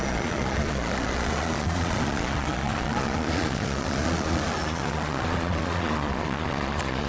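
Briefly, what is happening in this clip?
City street traffic: a steady wash of road noise from passing vehicles.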